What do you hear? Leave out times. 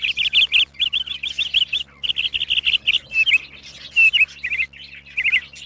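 Budgerigars chirping and chattering in rapid runs of short, high chirps.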